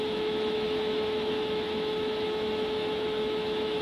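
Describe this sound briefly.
A steady machine hum with a high, even whine running through it, unchanging in pitch and level.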